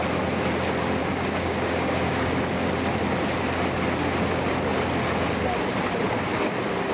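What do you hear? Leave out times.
Small boat's outboard motor running steadily, with water rushing along the hull and wind on the microphone.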